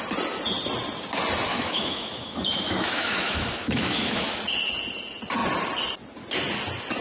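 Badminton rally: sharp racket-on-shuttlecock hits, about one or two a second, ringing in a large hall, with short high squeaks of court shoes on the floor between the hits.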